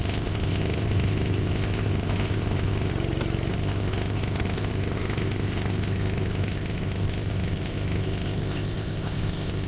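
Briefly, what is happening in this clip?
Small gasoline engine of a suction gold dredge running steadily at constant speed, driving the dredge's water pump.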